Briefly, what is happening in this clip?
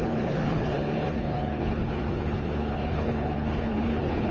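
Steady mechanical hum of industrial plant machinery, with a few low steady tones that come and go.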